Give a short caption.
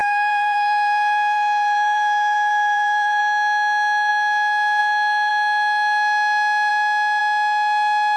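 Federal Signal Model A electromechanical siren sounding a steady alert blast.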